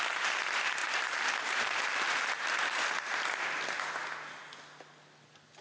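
Audience applauding in a concert hall, a dense patter of many hands that fades out about four to five seconds in.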